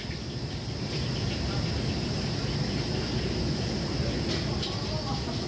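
Commercial wok station running: the steady roar of the gas wok burner and extraction, with hissing from the steaming wok. A bamboo wok brush scrapes against the wok a few times, near the start and about four seconds in.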